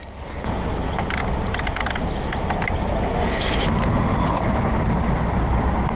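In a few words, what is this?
fuel cap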